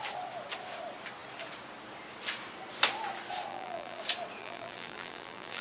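A dove cooing: a phrase of several short rising-and-falling notes, repeated about every three seconds. Scattered sharp clicks and knocks from a folding camp chair being carried and set down on grass, the loudest about two and a half seconds in.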